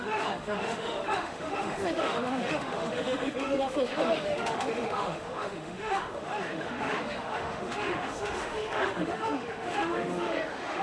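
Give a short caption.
Dense crowd chatter: many voices of festival bearers and onlookers talking at once in a steady, overlapping babble.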